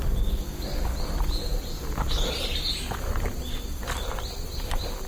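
Footsteps of a hiker walking a dirt and leaf-litter forest trail, with a bird calling in runs of short repeated chirps, a few a second.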